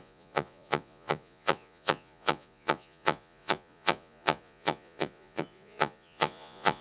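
Hammer blows on the masonry of a tiled grave tomb, a steady, evenly paced run of sharp strikes at about two and a half a second, chipping into the tomb's wall; they stop shortly before the end.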